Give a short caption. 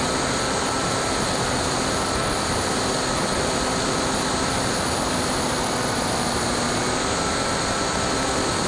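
Brushless electric motor (NTM Prop Drive 35-30A, 1400kv) spinning a 9x6 propeller on a Bixler 2 RC plane in flight, heard from the onboard camera: a steady high whine over a rushing hiss, its pitch dipping slightly a few times.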